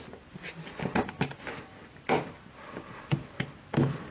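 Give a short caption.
Hard plastic and metal parts of a Bosch GSR 18V-Li cordless drill being handled and pressed into its plastic housing half: a scatter of sharp clicks and knocks as the motor and carbon brush holder are worked into place.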